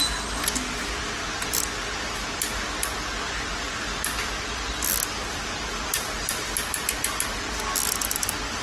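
Click-type torque wrench ratcheting as water pump bolts are brought up to torque: scattered sharp metallic ticks, with a quicker run of ticks past the middle, over a steady low hum.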